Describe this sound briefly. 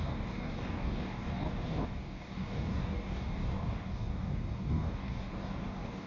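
Class 195 diesel multiple unit's underfloor diesel engines idling while the train stands at the platform: a steady low drone with a constant hum.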